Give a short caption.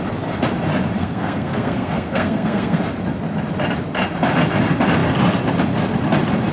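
Gondola cars of a freight train rolling past: a steady rumble of steel wheels on rail, with a constant patter of clicks and clanks as the wheels cross rail joints.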